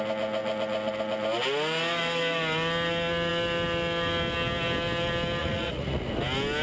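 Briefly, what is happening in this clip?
Two-stroke 700 twin engine of a Ski-Doo Mach 1 prostock drag snowmobile. It revs up and holds a steady pitch while staged.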